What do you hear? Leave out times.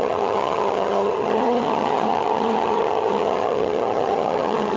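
A 50 hp two-stroke outboard with a water-jet unit, running hard close by as it drives an inflatable boat up a shallow river.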